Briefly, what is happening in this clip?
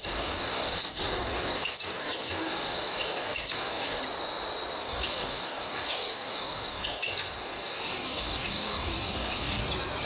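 Birds chirping in short calls over a steady high-pitched insect hum.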